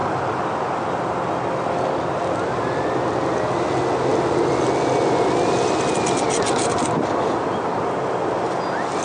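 Small electric motor and propeller of a foam RC plane whining, rising in pitch from about two and a half seconds in and cutting off abruptly about seven seconds in. Steady wind noise runs underneath, and there are short runs of rapid clicking just before the cutoff and again near the end.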